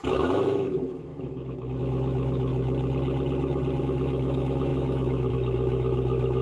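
Dodge Charger Hellcat's supercharged 6.2-litre HEMI V8 starting up: it fires about half a second in with a loud flare of revs, then settles into a steady, loud idle.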